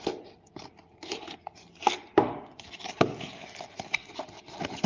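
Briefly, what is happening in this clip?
Cardboard parcel being cut open with a pocket knife: the blade slitting the packing tape and plastic wrap, with tearing, scraping and crinkling of the wrap and the box.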